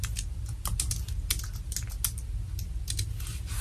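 Typing on a computer keyboard: quiet, irregular keystrokes in quick runs, over a steady low hum.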